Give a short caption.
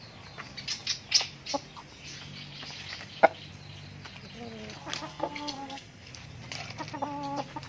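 Backyard chickens, a rooster and hens, clucking with short calls while foraging, over scattered sharp taps and rustles.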